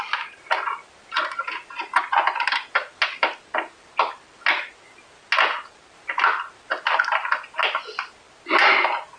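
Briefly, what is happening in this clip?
Irregular light clicks and scrapes of hands and pliers working a steel aileron control cable and its small metal fittings.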